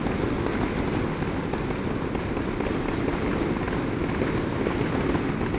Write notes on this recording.
Sitting in the park, Fireworks sound, Footsteps, Aircraft flying through, Traffic Sound, Please turn up the volume a little. Binaural recordings, Sony PCM D100+ Soundman OKM II